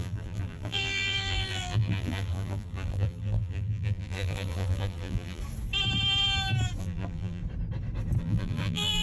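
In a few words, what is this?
dog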